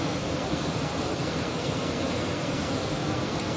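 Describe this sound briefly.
Steady cabin noise inside a Chevrolet Tahoe cruising at highway speed: a constant hum of tyres, wind and engine with no change in pitch or level.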